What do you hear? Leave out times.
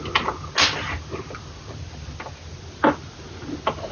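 Plastic clothes pegs clacking as they are squeezed, clipped onto small parts and set down on a desk: a handful of sharp clicks and clatters with quieter handling and scraping between them.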